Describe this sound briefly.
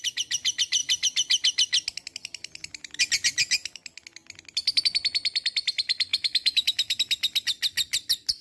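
Lovebird ngekek.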